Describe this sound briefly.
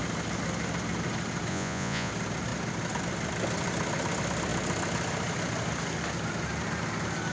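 Heavy vehicle engine, most likely the crane truck's, running steadily under a light load while a log is lifted.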